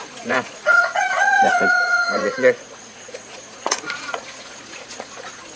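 A rooster crowing once, a single long call of about two seconds beginning about half a second in.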